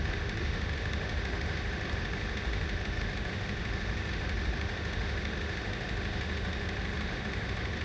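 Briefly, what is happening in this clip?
Low steady rumble of car engines idling, with a faint steady high tone running alongside.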